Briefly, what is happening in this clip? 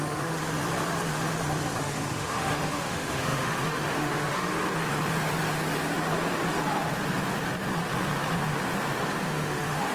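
Motorcycle engine running steadily under way, with a constant rush of road and air noise over it.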